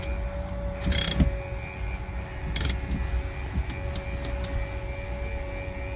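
Windshield cut-out cord tool pulling its cutting line through the urethane bead with a sawing motion. The cord makes light mechanical clicks, with two short, louder scraping bursts about one and three seconds in.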